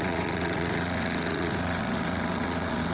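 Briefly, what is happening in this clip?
Electric demolition hammer running continuously as it breaks up brick and concrete roofing.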